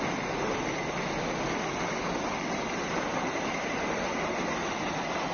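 Argo Wilis express passenger train's carriages passing at speed, a loud, steady rush of wheels on rail.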